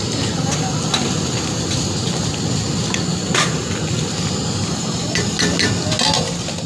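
A spatula stirring a steel pot of boiling rice, knocking against the pot now and then with sharp clicks, with a quick run of louder knocks near the end, over a steady hiss.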